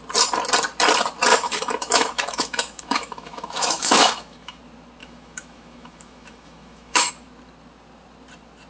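A blush's cosmetic packaging being worked open by hand: a run of quick clicks and rustles for about four seconds, then quiet apart from one sharp click about seven seconds in.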